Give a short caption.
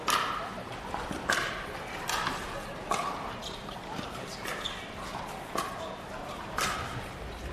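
Pickleball rally.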